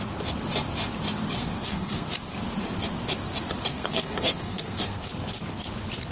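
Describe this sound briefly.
Drawknife shaving a red oak bow stave: irregular short scraping strokes with crisp clicks as the blade bites into the wood.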